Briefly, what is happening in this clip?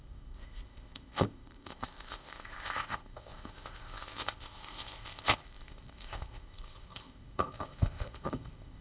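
Slime squeezed and kneaded by hand, giving a dense crackling and popping.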